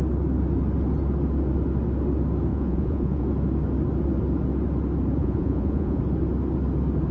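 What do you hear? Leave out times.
Steady in-flight cabin noise of a Boeing 737-700: an even, low rumble of its CFM56-7B engines and the airflow past the fuselage, unchanging throughout.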